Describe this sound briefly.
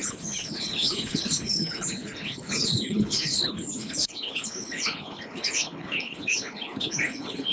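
Many small songbirds chirping at once: a dense, continuous chatter of short, high chirps, many of them falling in pitch.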